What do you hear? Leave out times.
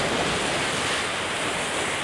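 Sea surf breaking and washing over the rocks at the shoreline, a steady rushing noise, with wind on the microphone.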